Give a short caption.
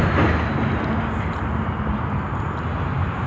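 Steady low rumble of outdoor urban traffic ambience.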